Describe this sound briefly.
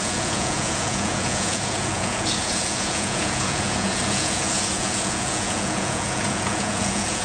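Beef searing in hot oil in a frying pan, a steady sizzling hiss.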